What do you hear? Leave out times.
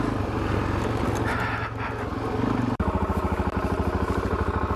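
Suzuki DR-Z400SM's single-cylinder four-stroke engine running while the bike is ridden, the revs rising and falling.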